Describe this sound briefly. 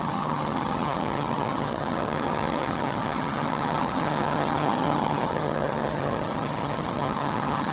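Steady road traffic on a busy city street.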